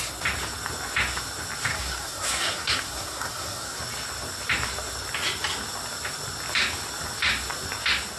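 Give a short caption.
Kitchen handling sounds.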